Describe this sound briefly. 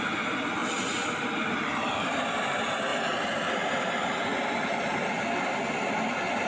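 Handheld gas blowtorch flame hissing steadily as it heats a steel hoe blade.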